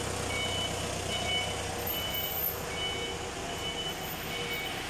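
A vehicle reversing alarm beeping, short high beeps about every three quarters of a second, over a steady low engine hum.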